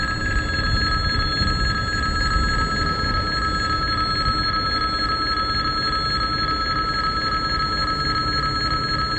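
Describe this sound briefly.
Russian level-crossing warning bell ringing steadily, the crossing's signal that a train is approaching while the barrier is down.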